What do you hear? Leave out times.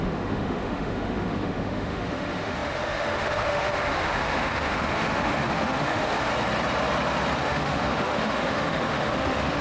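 Steady road noise from inside a following vehicle.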